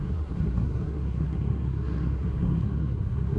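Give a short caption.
A 2024 Yamaha MT-09's three-cylinder engine running through an aftermarket exhaust at steady revs while riding.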